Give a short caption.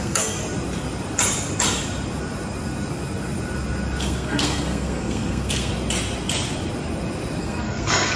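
Airbus A320 cabin noise on the ground after landing.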